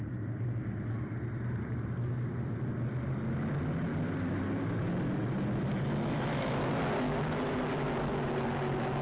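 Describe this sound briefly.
A pack of Pro Stock stock cars racing past on an oval track, their engines running at high revs.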